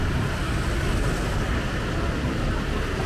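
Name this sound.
vehicle horn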